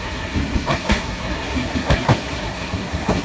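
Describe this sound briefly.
Eurostar Class 373 high-speed trainset rolling past, its wheels clicking over the rail joints.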